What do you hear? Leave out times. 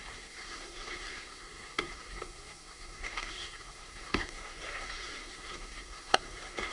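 A kayak being paddled through choppy water: the paddle blades dip and splash in an uneven rhythm, water laps against the hull, and small splashes and knocks come at irregular intervals.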